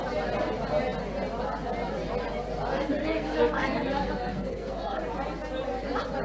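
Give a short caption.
Many people in a congregation talking to one another at once, a low babble of overlapping voices with no single voice standing out, as they turn to their neighbours and tell them the Holy Spirit is upon them.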